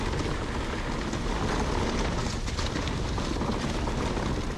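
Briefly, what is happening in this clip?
Wind buffeting the microphone and tyres rolling over a dirt trail on a moving mountain bike: a loud, steady rumble with occasional short knocks and rattles from bumps.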